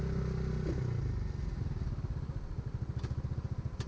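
Single-cylinder four-stroke engine of a Rusi Macho 150 running on a test ride with an oversized 30mm carburetor on an otherwise stock engine. The note holds steady for about a second and a half, then drops to a slower, choppier beat as the revs come down. There is a sharp click near the end.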